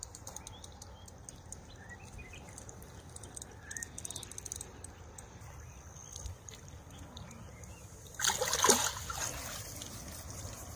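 Water splashing for about a second and a half near the end, from a hooked fish thrashing at the bank as it is landed; before that only faint outdoor background with a few small ticks.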